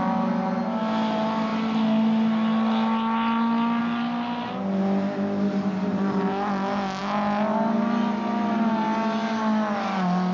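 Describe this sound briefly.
Several 1300 cc racing touring cars, Lada 2105 and 2101 saloons, running hard through a corner and up a straight. Their four-cylinder engines overlap, each climbing in pitch and dropping sharply at the gear changes.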